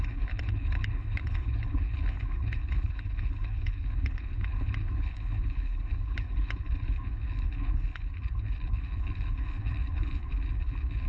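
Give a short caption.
Wind rushing over the microphone of a camera on a track bicycle at racing speed, a steady heavy low rumble, with the whir of the tyres and drivetrain on the velodrome track and many small ticks and rattles throughout.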